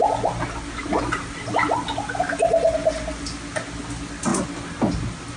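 Distilled water poured from a jug into a nearly full GM truck cooling system, gurgling faintly in short, irregular glugs.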